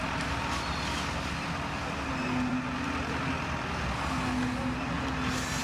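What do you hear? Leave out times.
Farm tractor's diesel engine running steadily under load.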